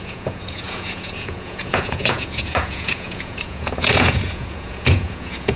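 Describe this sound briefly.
Handling sounds from a hammer drill being taken apart: scattered clicks, knocks and rubs of metal and plastic as the aluminium gear housing is worked loose and lifted off the motor and plastic body.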